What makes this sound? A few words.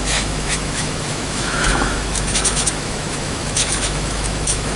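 marker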